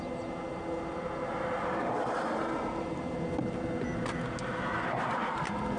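Cars passing on a wet road, their tyre hiss swelling twice, over a steady hum; a few sharp clicks in between.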